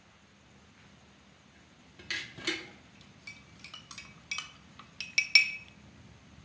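A metal spoon clinking against metal cookware: a string of sharp, briefly ringing clinks that starts about two seconds in, with the loudest a little before the end.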